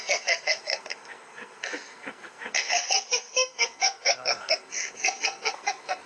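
A person laughing hard in quick, high-pitched ha-ha-ha runs, about six pulses a second, pausing briefly twice before laughing on.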